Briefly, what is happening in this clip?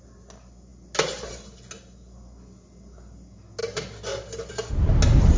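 Stainless steel steamer pot and utensils: a metal spoon clinking and scraping against the perforated steamer basket and a glass bowl as steamed carrot sticks are scooped out, in scattered bursts of clatter.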